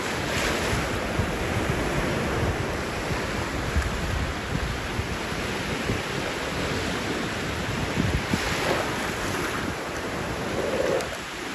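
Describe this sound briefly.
Small waves on Lake Michigan breaking and washing up a sand beach: a steady surf hiss.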